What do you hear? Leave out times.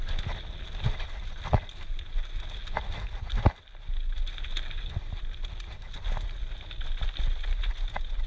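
Mountain bike riding fast down a dirt trail, heard from a camera on the bike: a steady rumble of wind on the microphone and tyre noise, with frequent sharp clicks and knocks as the bike rattles over bumps.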